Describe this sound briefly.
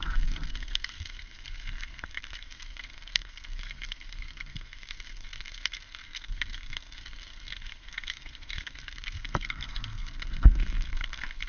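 Underwater sound picked up by a camera on a roller speargun: steady crackling and a low rumble of water moving against the housing.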